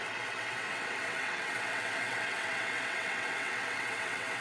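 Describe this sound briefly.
Heat embossing gun running steadily, a fan whir with a faint hum, blowing hot air to melt embossing powder on foil paper.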